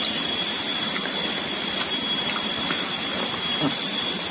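Steady high-pitched drone of forest insects, with a few faint soft clicks of chewing and eating by hand.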